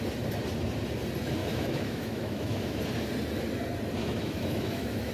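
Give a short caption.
Freight cars rolling past: a steady rumble of steel wheels on the rails, with a repeated clickety-clack as the wheels cross rail joints.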